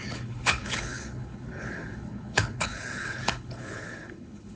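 A metal spoon scraping the last flesh from the inside of a papaya skin: soft scraping strokes that come and go, with a few light clicks.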